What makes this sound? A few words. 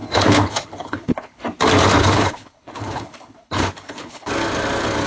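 sewing machine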